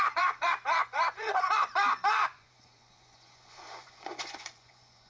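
A person laughing in a long, rhythmic run of high 'ha-ha-ha' syllables, about four a second, that stops about two and a half seconds in. A brief, fainter vocal sound follows near the end.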